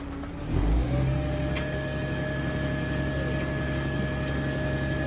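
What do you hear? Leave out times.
Boom truck engine running.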